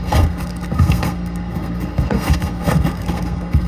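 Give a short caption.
Light plastic clicks and taps as a hinged brake-fluid access panel is pressed and snapped into the plastic cowl cover.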